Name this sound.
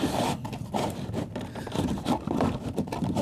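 slide ski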